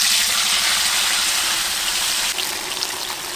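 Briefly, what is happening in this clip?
Hot oil in a large iron kadai sizzling around a whole masala-coated black pomfret.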